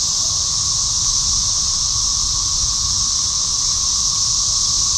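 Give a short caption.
Chorus of Brood XIX 13-year periodic cicadas in the trees.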